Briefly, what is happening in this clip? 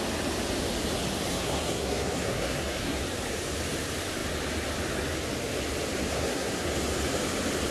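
Rocky jungle stream and small waterfall rushing, a steady noise of tumbling water.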